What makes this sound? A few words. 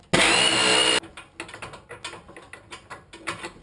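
motor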